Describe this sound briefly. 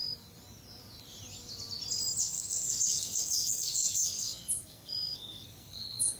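Birds calling.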